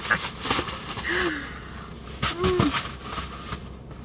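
A few small clicks, then two brief hummed sounds from a woman's voice, each rising and falling in pitch.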